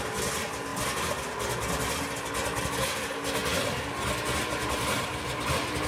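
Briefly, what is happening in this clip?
Car engine idling steadily with a low rumble.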